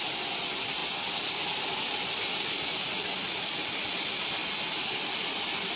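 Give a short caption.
Large sawmill bandsaw running and resawing a mahogany beam.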